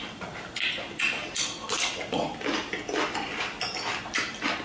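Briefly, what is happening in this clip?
Close-miked mouth sounds of a man chewing braised pork intestines with rice.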